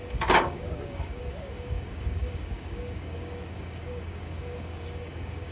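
One sharp snap about half a second in from a hand wire stripper working on the cut power cable. Under it runs a low steady outdoor rumble, and a bird calls repeatedly in the background.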